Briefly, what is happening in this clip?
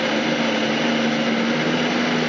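Multi-engine modified pulling tractor at full throttle under load, pulling the sled down the track: a loud, steady engine drone that holds its pitch throughout.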